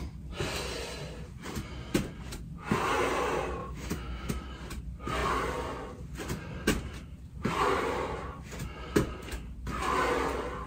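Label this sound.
breathing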